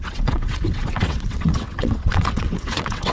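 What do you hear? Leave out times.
Freshly caught trevally flapping in a red plastic basket: irregular quick taps and knocks against the plastic.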